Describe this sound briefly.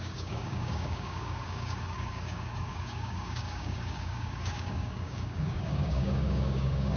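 A motor vehicle engine running steadily.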